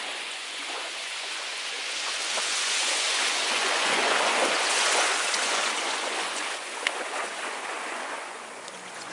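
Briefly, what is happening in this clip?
Ocean surf breaking and washing up a beach, a steady rush of water that swells and eases in long surges.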